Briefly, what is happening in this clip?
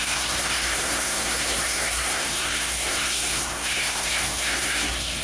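Pull-down kitchen faucet sprayer running steadily, its spray hitting a wet Himalayan cat and splashing into a stainless steel sink.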